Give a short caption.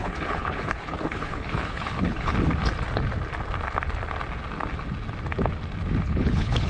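Fat-bike tyres rolling over a gravel track, with a steady low rumble and many small knocks as the bike jolts over stones, and wind buffeting the handlebar-mounted camera.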